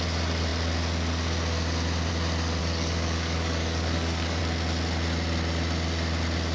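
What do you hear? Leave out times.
Cessna 152's four-cylinder Lycoming engine and two-blade propeller running steadily in flight, heard from inside the cabin as a constant low drone that holds the same pitch throughout.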